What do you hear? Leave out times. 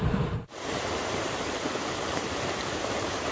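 Outdoor rain-and-wind ambience.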